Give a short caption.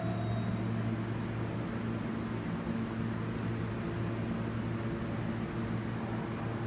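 New York City subway train pulling into the station on the far track, with a steady rumble of wheels on rail.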